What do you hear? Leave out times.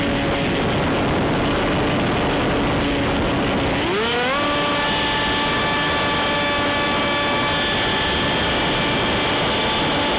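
Onboard audio of an AXN Floater-Jet RC model plane's electric motor and propeller whining in flight, over heavy wind noise on the camera microphone.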